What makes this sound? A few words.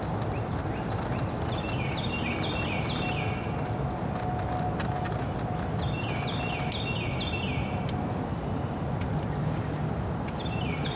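bird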